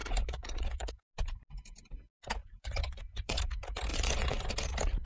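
Typing on a computer keyboard: a rapid, uneven run of keystrokes entering a line of code, broken by two short pauses in the first half.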